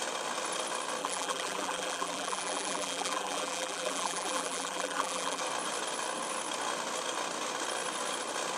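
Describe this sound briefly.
Lathe running steadily while a twist drill bit held in the tailstock bores into a spinning metal rod, with a constant mechanical noise from motor and cut.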